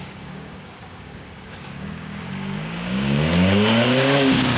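Small hatchback car's engine accelerating toward and past, rising in pitch and growing louder, then briefly cutting and settling lower about four and a half seconds in as it changes up a gear.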